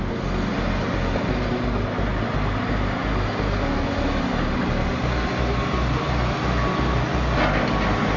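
Diesel engine of a MAN TGS four-axle tipper truck running with a steady, regular low throb as the truck pulls away. A rush of noise swells near the end.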